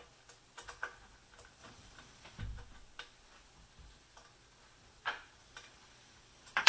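Scattered light clicks and taps of screws and a hex key against a CNC router kit's metal frame as its screws are fitted and tightened by hand, with a dull knock a little under two and a half seconds in and a sharper, louder clack near the end.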